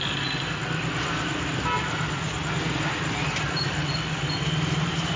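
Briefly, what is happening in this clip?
Steady street traffic noise with a constant low engine hum.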